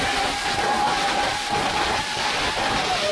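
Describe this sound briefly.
FPV quadcopter's brushless motors and propellers whining in flight, picked up by the onboard action camera.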